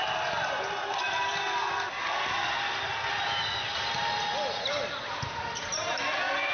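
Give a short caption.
Indoor volleyball play: players shouting and calling to each other throughout, with sharp slaps of the ball being hit and bouncing.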